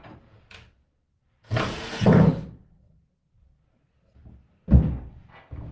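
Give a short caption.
Handling noises against a wooden board wall: two drawn-out scrapes.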